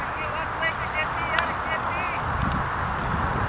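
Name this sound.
bird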